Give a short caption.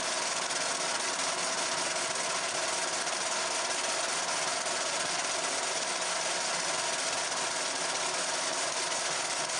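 An old metal-turning lathe running steadily at constant speed while it turns a metal workpiece against the cutting tool.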